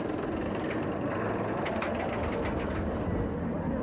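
Roller coaster train rumbling along its track, heard from a rider's seat, with a quick run of rattling clicks about two seconds in.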